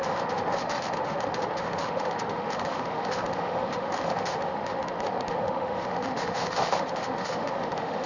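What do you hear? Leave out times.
Riding a road bike: steady tyre and wind noise, with many irregular rattling clicks as the bike rolls over the road surface. A car that has just passed fades away in the first moments.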